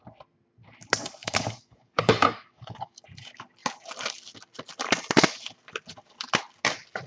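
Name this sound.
plastic wrap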